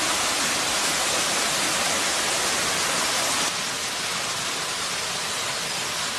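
Steady rushing hiss of flowing stream water, a little quieter after about three seconds in.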